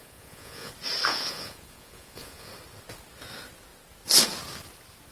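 A few short, soft sniffs and snorting breaths close to the microphone, spread out with quiet gaps, with a sharper sniff about four seconds in and a longer breath near the end.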